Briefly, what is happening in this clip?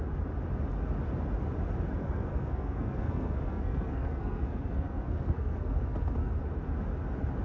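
Car cruising at highway speed, heard from inside the cabin: a steady drone of engine and tyre noise.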